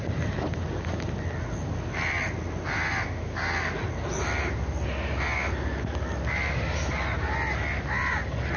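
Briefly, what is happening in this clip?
A bird in the trees calling over and over, a run of about fifteen short calls one after another.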